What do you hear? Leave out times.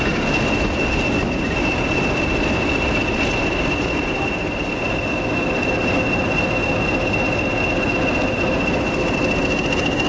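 Diesel-hauled passenger train pulling out and passing close by: a loud, steady rumble of engine and wheels.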